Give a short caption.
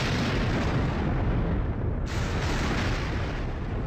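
Thunder from a tropical storm, rumbling loudly and continuously.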